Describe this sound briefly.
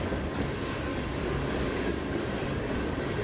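BNSF manifest freight train passing at speed, its wheels rumbling and clattering steadily on the rails.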